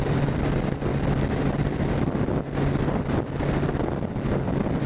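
Suzuki Hayabusa's inline-four engine running steadily at highway cruising speed, under heavy wind noise on the microphone.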